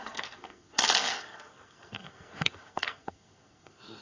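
Handling noise: a loud scrape about a second in, then a few sharp light clicks and taps as a plastic collectible figure and its display base are handled close to the camera.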